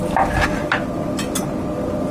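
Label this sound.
cutlery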